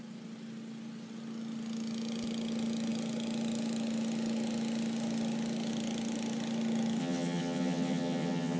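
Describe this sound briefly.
Gas-powered leaf blower running at a steady full speed, a constant engine hum with a strong rush of air, blowing leaves off the track.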